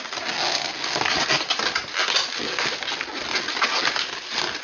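Latex 260 twisting balloons squeaking and rubbing in short, irregular bursts as they are wrapped around each other and twisted tight by hand.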